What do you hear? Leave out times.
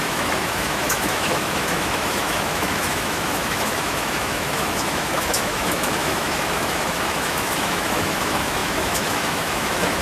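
Steady rain falling, with many separate drops heard pattering.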